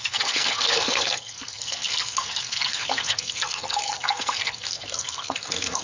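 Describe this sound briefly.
Tap water running into an aluminium pot and splashing over tilapia as hands wash the fish.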